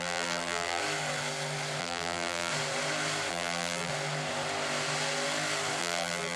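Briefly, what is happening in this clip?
Monster truck's V8 engine revving hard.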